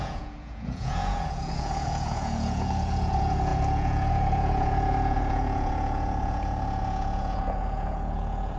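Mazda rotary-engined car pulling away, revved briefly about half a second in, then running with a steady buzzing drone.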